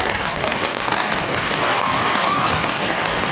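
Fireworks display: a dense, continuous crackle of many small pops, with a few short rising whistles about one and a half seconds in.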